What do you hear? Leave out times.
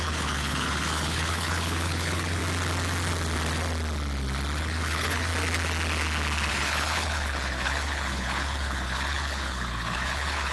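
ARO off-road vehicle's engine working as it pushes through deep snow, under a heavy, steady low rumble.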